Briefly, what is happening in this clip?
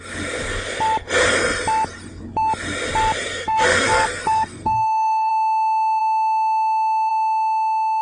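Laboured, gasping breaths through an oxygen mask, with the short beeps of a heart monitor coming faster and faster.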